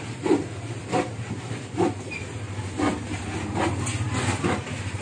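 A motor vehicle's engine idling steadily with a low hum, with scattered knocks and faint voices over it.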